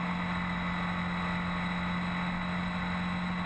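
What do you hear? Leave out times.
BMW K1200R's inline-four engine running at a steady cruise, its pitch easing slowly lower with a couple of small steps down, over rushing wind noise.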